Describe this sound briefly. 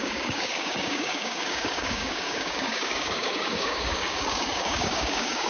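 Shallow stream running and trickling over rocks, a steady rushing that grows slowly louder.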